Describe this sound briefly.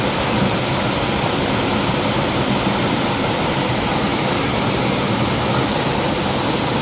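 Mountain stream cascading over rocks into a pool: a steady, unbroken rush of falling water.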